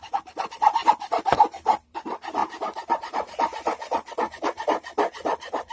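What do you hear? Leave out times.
A hand tool rasping at the wooden edge of a Stratocaster-copy guitar body, rounding off its squared edge in quick, continuous back-and-forth strokes.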